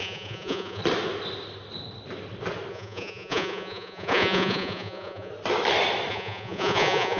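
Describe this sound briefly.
Squash rally.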